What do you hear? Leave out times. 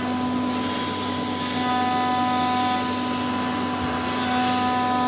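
CNC router spindle milling aluminium: a steady high spindle whine.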